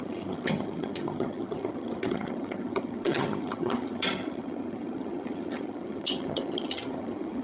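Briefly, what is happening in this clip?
Irregular clicks, knocks and plastic rattles as a Whirlpool Cabrio top-loader's suspension rod is worked loose from its mounting with a wooden stick. A low steady hum runs underneath.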